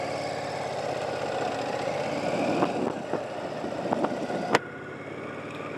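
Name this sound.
motorcycle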